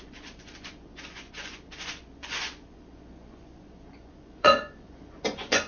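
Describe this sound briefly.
Cookie scoop scraping the last of the candy mixture out of a glass mixing bowl in a quick run of short scrapes and taps.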